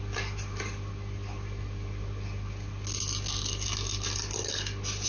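Small scissors snipping through card in a quick run of short, scratchy cuts starting about two and a half seconds in, after a couple of faint clicks, over a faint steady low hum.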